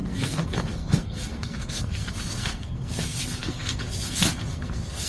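Deflated Mr. Young air mattress being rolled up by hand, its plastic skin rustling and crinkling irregularly, with one sharp click about a second in.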